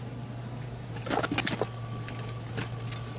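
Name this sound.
metal bracket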